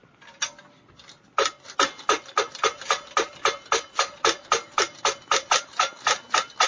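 Hand pump on a vintage Thermos 8312 liquid-fuel lantern being worked, pressurising the fuel tank before lighting. A few light clicks, then about a second and a half in a steady run of squeaky pump strokes, about three a second.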